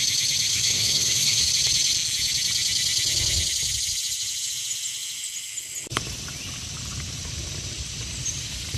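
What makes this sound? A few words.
insects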